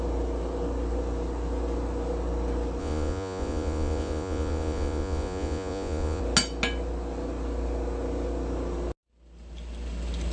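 A steady appliance hum in a kitchen, with a metal spatula clinking once against the pan or plate about six seconds in as rice is served. The sound cuts out suddenly about eight and a half seconds in and fades back up.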